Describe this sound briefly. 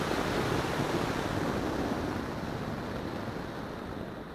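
Wind rushing over the microphone of a keychain camera mounted on an RC plane in flight.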